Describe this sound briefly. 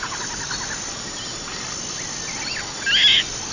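Birds calling.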